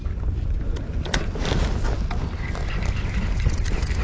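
Wind rumbling on the microphone, with a few light clicks from handling the spinning rod and reel about a second in, and a faint steady high whine coming in past the halfway mark.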